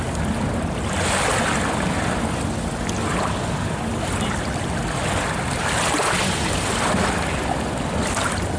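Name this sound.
lake waves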